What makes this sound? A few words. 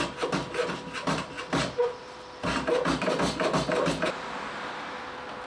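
knocking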